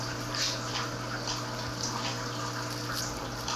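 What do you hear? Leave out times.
Persian cat biting and chewing grass blades held out by hand: scattered small, irregular clicks over a steady low electrical hum.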